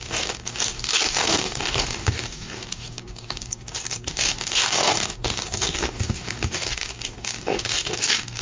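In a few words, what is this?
card pack wrapper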